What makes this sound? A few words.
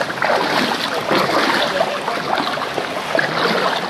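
stream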